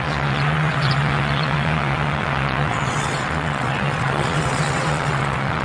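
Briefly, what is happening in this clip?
Open-air background: a steady low hum under a haze of outdoor noise.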